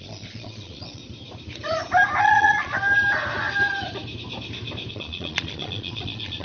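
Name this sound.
rooster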